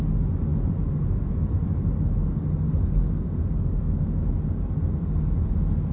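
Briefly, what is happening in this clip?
Steady low rumble of a car driving at highway speed, heard from inside the cabin: engine and tyre road noise.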